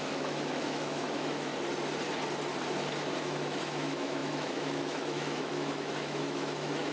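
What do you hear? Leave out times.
A multi-electrode spot-welding machine making welded wire mesh in rolls, running continuously: a loud, steady low hum that pulses in a regular rhythm over constant machine noise.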